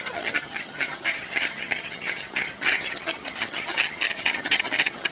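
A flock of ducks, mostly mallards, quacking: many short calls in quick, overlapping succession.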